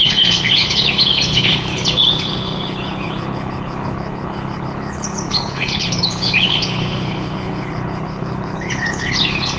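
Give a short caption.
Small birds chirping and twittering in repeated bursts of quick high calls, over a steady low hum.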